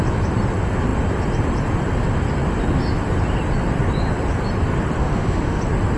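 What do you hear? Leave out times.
Steady rushing outdoor noise, with short faint bird chirps scattered through it.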